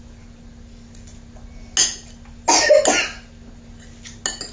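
A person coughing three times in quick succession, starting about one and a half seconds in, followed near the end by a few light clicks of cutlery on a plate.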